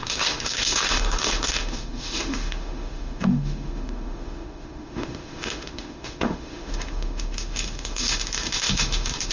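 Plastic wrappers of Topps Chrome trading-card packs crinkling and tearing as they are ripped open by hand. The middle is quieter, with a couple of soft taps, before the crinkling and tearing pick up again near the end.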